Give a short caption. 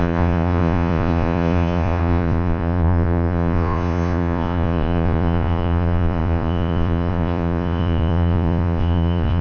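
Steady car and street noise as a car pulls up and stops.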